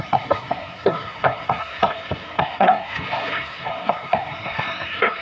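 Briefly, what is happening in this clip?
Chicken, onions and tomatoes sizzling in oil in an aluminium pot while a wooden spoon stirs them, scraping and knocking against the pot.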